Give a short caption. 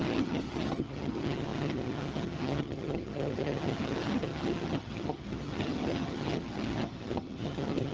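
A 2 ft narrow-gauge passenger train running along the line, heard from its open carriage veranda: a steady rumble of the wheels on the rails, with frequent irregular clicks and knocks.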